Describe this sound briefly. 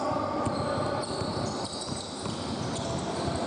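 Basketball bouncing and players' footsteps on a wooden sports-hall court, with many short knocks echoing in the large hall.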